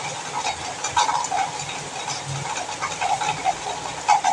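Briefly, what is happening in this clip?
Onion-spice masala cooking in a steel kadhai, bubbling with many faint, irregular little pops, and a few light clicks of a spoon against the steel.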